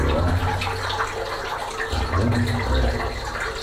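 Water trickling along the floor of a narrow rock tunnel, over a steady low rumble.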